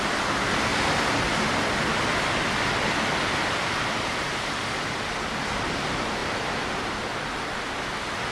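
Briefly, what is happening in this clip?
Sea surf washing onto a rocky shore.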